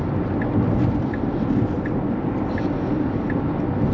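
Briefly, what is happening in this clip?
Tesla Model X electric SUV on the move, heard from inside the cabin as steady tyre and road noise with no engine.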